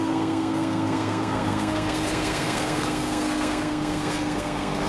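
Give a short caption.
Alexander Dennis Enviro200 bus heard from inside the saloon, pulling away with a loud, high turbo whine.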